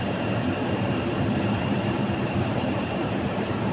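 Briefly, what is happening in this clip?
Aluminium melting furnace running: a steady, loud rushing noise that doesn't let up.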